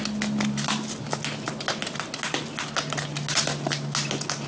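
Footsteps of leather ankle boots on pavement strewn with dry fallen maple leaves: heels clicking and leaves crinkling underfoot in quick, irregular steps, over a low steady hum.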